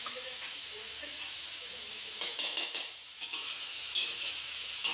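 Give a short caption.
Salted fish and onions sizzling steadily in oil in a metal wok as they are stir-fried.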